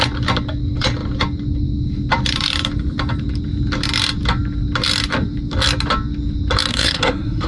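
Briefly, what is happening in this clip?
Hand socket ratchet wrench clicking in repeated short bursts as a bolt is run down and tightened to fix an antenna spoke to an aluminium boom.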